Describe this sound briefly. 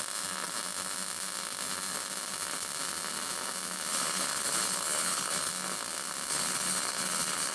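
Steel parts clinking and knocking as they are set in place on a steel workbench.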